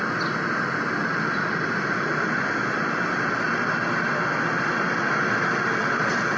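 LEGO train's electric motor and plastic wheels whirring steadily as the train rolls along the plastic track, getting slightly louder toward the end.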